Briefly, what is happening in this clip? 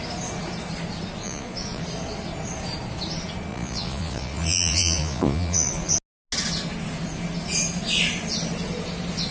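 Small birds chirping in the background, short high chirps scattered throughout.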